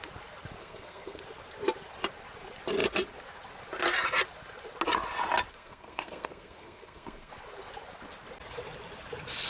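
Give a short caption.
A block of bacon sizzling on the hot grill of a small wood-burning box stove.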